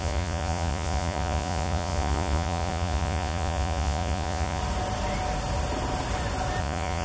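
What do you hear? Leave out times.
Crickets chirring in a continuous high-pitched chorus that holds steady throughout.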